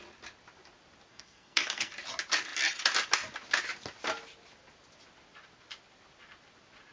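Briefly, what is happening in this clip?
Metal mounting frame of a window air conditioner being handled, with scattered clicks and taps.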